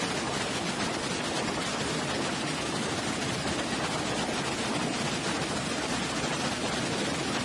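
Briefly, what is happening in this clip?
Waterfall pouring into a pool: a steady, unbroken rush of falling water with no changes.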